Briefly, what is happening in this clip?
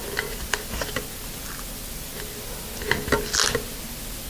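Masking tape being wrapped around a plastic nose cone and pressed down by hand: soft crinkles and small clicks.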